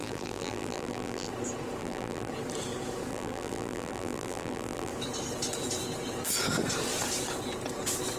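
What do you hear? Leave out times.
Inside a moving bus: the drivetrain's steady hum, with several held tones, under faint passenger chatter.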